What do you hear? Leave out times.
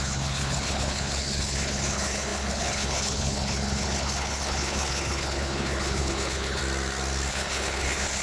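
Diesel farm tractor engines running hard at a steady pitch while pulling heavy weighted loads, with crowd voices over them.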